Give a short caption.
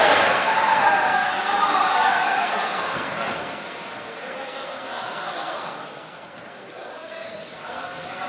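Voices calling out around a kickboxing ring during a bout, with a few dull thuds in the ring.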